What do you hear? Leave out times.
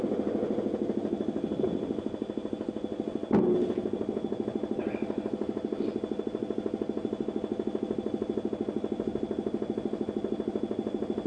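An air compressor runs steadily with a pulsing hum.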